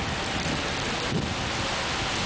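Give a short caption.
Steady rain of a thunderstorm pouring down, with rumbles of thunder.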